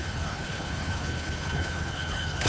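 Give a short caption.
Busy street ambience of idling emergency vehicles: a steady low engine rumble under indistinct voices.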